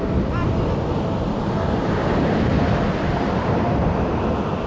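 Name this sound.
ocean waves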